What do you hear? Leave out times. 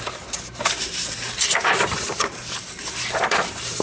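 Pages of a glue-bound paperback coloring book, medium-weight paper, being turned by hand.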